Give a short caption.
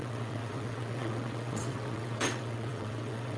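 A steady low hum.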